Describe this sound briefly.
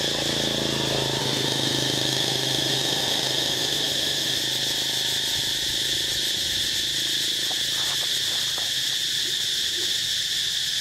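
Steady, high-pitched drone of an insect chorus, unbroken throughout.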